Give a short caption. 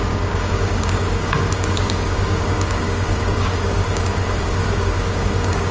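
Computer keyboard keystrokes and mouse clicks.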